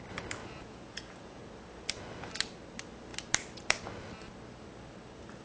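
Irregular sharp clicks and snaps of a utility knife blade cutting and working through the wire mesh of a metal dish strainer. The loudest clicks come about one and a half to three and a half seconds in.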